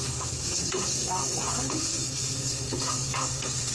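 Chopped garlic sizzling in a little hot oil in a nonstick pan, stirred with a wooden spatula that scrapes and taps against the pan several times.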